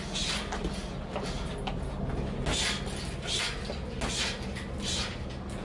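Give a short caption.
Gloved uppercuts and knee strikes landing on a hanging teardrop-shaped heavy bag: a string of irregular sharp thuds and smacks.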